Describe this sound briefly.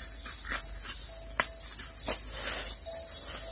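Insects chirring in a steady, high, unbroken drone, with a few scattered soft clicks and knocks.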